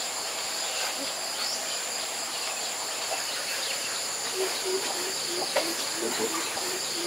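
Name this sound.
insects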